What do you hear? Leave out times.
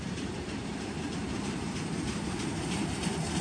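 Freight train cars, tank cars and covered hoppers, rolling past at close range: a steady, loud rumble of steel wheels on rail, with clickety-clack from the wheels passing over the track.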